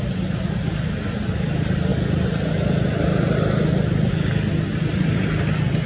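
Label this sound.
motor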